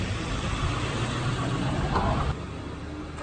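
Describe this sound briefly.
Road-traffic noise.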